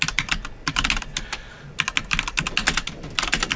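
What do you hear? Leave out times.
Typing on a computer keyboard: quick runs of keystrokes separated by short pauses.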